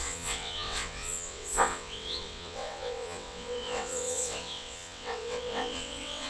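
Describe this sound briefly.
Birds chirping, with scattered sharp knocks and clicks.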